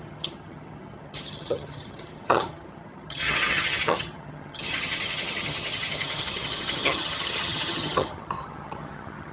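Industrial flat-bed sewing machine stitching fabric: a short run of rapid, even needle strokes about three and a half seconds in, then a longer steady run of about three and a half seconds. Scattered clicks and taps come before and after the runs.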